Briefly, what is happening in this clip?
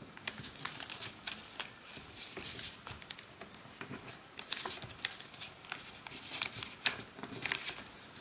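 A sheet of origami paper being folded and creased by hand into a fish base: irregular rustling and crinkling, with short sharp scrapes as the folds are pressed flat.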